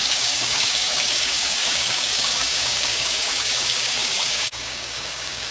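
Potato French fries deep-frying in canola oil in a skillet, the oil at a full boil: a steady crackling sizzle. It drops suddenly to a quieter sizzle near the end.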